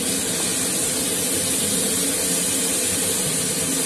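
Chicken, cabbage and carrot stir-frying in a wok over high heat: a steady sizzling hiss as a spatula turns them.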